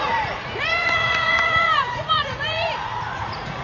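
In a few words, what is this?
volleyball game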